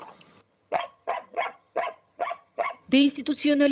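A dog barking: a quick run of short barks, about three a second, starting about a second in. A voice starts speaking near the end.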